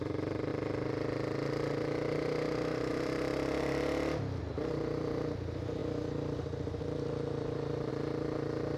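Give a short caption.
Honda CBR sport motorcycle engine running under way.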